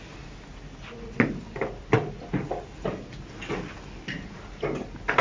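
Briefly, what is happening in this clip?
Chess pieces being set down on the board and chess clock buttons tapped in quick blitz play.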